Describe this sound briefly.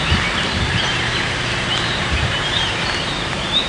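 Small birds chirping in short clusters of rapid calls over steady outdoor background noise, with a faint continuous hum underneath.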